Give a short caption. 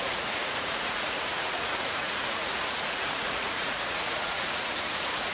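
Creek whitewater rushing down a bedrock rock slide, a loud steady rush.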